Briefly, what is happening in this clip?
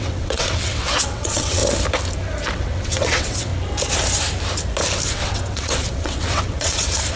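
Spatula stirring and pressing coarse ground cashew and milk powder in a steel mesh sieve.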